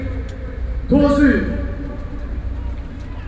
Sunflower Movement, The Sunflower Movement (aka Occupy Parliament) is an ongoing student and civil protest in Taiwan, currently centered at the Legislative Yuan. More than fifty thousand people attended, Commander (college students) are speech